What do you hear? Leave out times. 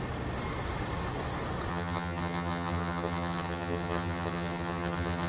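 Scania G400's 13-litre straight-six diesel idling steadily.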